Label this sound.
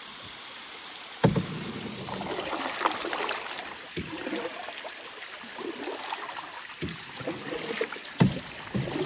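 kayak paddle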